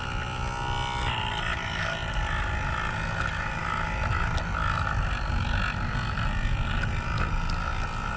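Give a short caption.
Garden-railway model locomotive running along its track: a steady mechanical whine from its drive over a low rattling rumble of wheels on rail.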